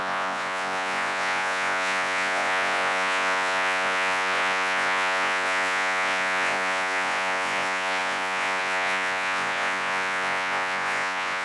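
Live audience applauding steadily, easing off near the end.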